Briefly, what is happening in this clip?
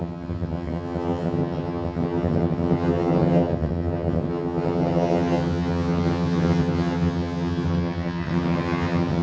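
Wind rushing over the microphone and road noise from a moving car, a steady roar that swells louder at times.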